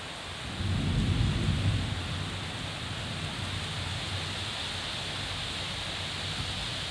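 Heavy rain hissing steadily, with a low rumble of thunder coming in about half a second in, loudest for a second or so, then dying away under the rain.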